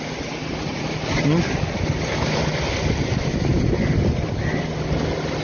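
Seashore ambience: wind and surf noise with a faint, steady low hum, and a brief voice sound about one and a half seconds in.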